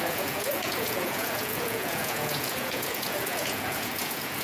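Steady rain falling, an even hiss with many separate drops ticking sharply throughout.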